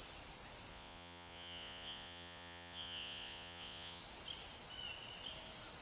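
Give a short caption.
A steady, high-pitched drone of a summer insect chorus.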